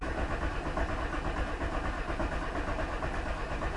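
Volkswagen Passat B3 engine being turned over by the starter with the ignition cut, so it does not fire, steady and pulsing. The cranking pumps oil into the freshly fitted oil filter before the first start after an oil change.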